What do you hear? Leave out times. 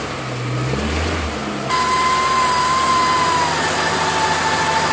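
Off-road 4x4 engine revving up and down.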